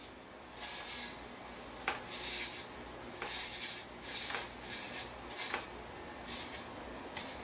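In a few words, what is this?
hair clippers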